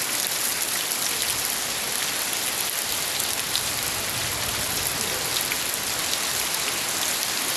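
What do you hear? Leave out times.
Heavy tropical rain falling steadily: a dense, even hiss of rain that does not let up.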